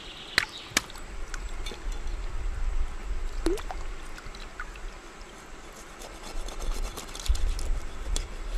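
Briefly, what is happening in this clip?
Stream water splashing and trickling as a fish is scaled and rinsed in the shallows, with scattered sharp clicks and scrapes of a blade on the fish.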